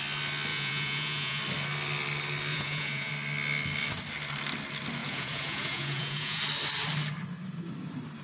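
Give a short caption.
Automatic screw-fastening machine at work.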